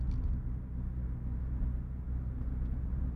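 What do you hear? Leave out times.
Renault Clio RS172's 2.0-litre four-cylinder engine and road noise heard inside the cabin while cruising, with scattered short knocks.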